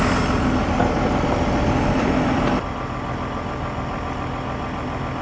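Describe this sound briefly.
Farm tractor engine running, heard in several short takes that cut from one to the next.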